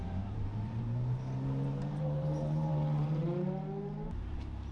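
Loud car engine accelerating, its pitch rising steadily for about four seconds. A little past four seconds it breaks off abruptly into a lower, steady engine sound.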